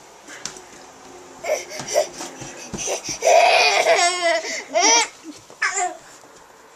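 Laughter and a toddler's babbling in short high-pitched bursts, the longest from about three and a half to five seconds in.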